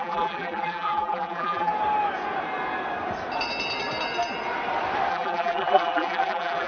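Boxing arena crowd noise throughout. About three and a half seconds in, the ring bell is struck once, ringing for about a second to end the round. The crowd then swells into cheering and applause.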